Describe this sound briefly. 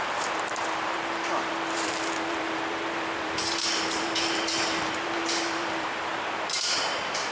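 Heavy galvanized-wire cattle panel clinking and rattling as it is wrestled by hand into position against metal T-stakes, with a few sharp metallic clinks.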